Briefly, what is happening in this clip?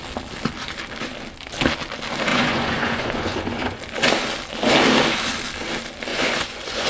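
Car wash sponges soaked in soapy water being squeezed and rinsed: repeated wet squelches and crackling foam.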